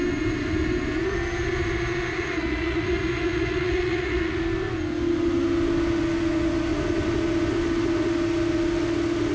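Quadcopter drone's electric motors and propellers humming steadily. The pitch steps slightly up and down a few times as the motor speed changes, over a rough low rumble.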